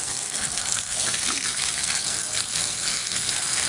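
Water sprinkling from a watering can's rose onto loose garden soil: a steady hiss of many fine streams that cuts off suddenly just before the end.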